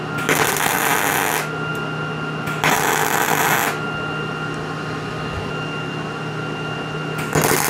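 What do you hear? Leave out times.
MIG welder tack welding steel washers together.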